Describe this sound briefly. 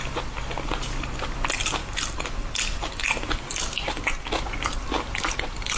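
Close-miked eating of raw shrimp: continuous biting and chewing made of many small, irregular clicks, with a few louder bites.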